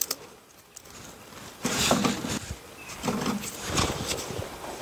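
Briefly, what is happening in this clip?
Crumpled paper rustling and dry twigs clicking as kindling is packed into the firebox of a small metal wood stove.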